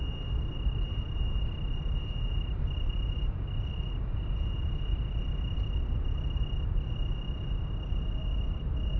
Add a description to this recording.
different angle, almost binaural, trains passing, (Sony PCM D50, Primo EM172)